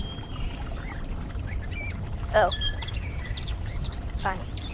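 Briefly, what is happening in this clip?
Wild birds chirping and calling, with many short high chirps and whistles one after another, over a low outdoor background rumble.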